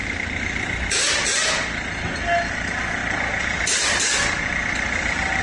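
Short sharp hisses of air, heard in pairs twice (about a second in, and again about three and a half seconds in), over a steady low rumble.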